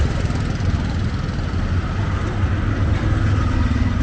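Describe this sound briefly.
Street traffic: motor scooter and auto-rickshaw engines running.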